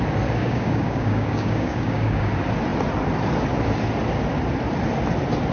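Steady city street noise: a low rumble of road traffic.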